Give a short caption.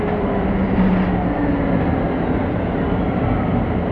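Cabin noise of a MAN NG363 articulated city bus on the move: a steady diesel engine drone under road and body rumble.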